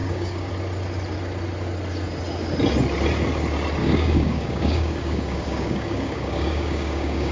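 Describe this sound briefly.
Engine of a river barge under way, running with a steady low drone.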